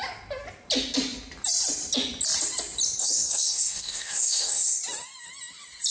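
Baby macaque screaming: a run of shrill, high-pitched squeals starting about half a second in, a distress cry while it is being held and lifted.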